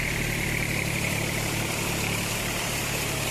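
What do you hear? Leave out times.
New Holland 4710 Excel 4WD tractor's diesel engine running steadily under load as the tractor puddles a flooded paddy field with a rear rotavator, with mud and water churning.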